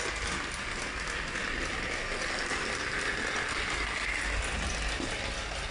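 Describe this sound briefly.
LEGO steam locomotive running on plastic LEGO track: a faint, steady rattle of wheels and gearing with light clicks.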